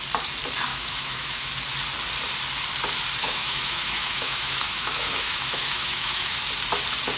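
Bell peppers and onion stir-frying in a nonstick pan: a steady hot-oil sizzle, with the wooden spatula scraping and knocking against the pan now and then as the vegetables are tossed.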